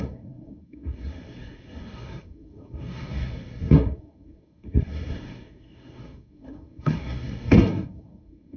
Sound effects > Objects / House appliances
DRWRWood-Samsung Galaxy Smartphone Drawer, Slide Open, Close Nicholas Judy TDC
A wooden drawer sliding open and closed.
open, wooden, Phone-recording, slide, drawer, close